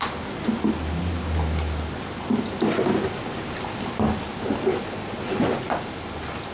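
Pet rats wading and scrabbling in a shallow plastic tub of water with floating peas: soft splashing with scattered small knocks and clicks against the plastic, the sharpest about two thirds of the way in.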